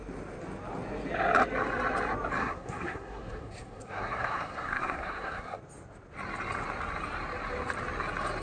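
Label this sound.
gear motor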